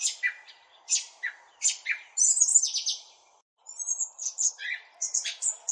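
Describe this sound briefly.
A small songbird chirping.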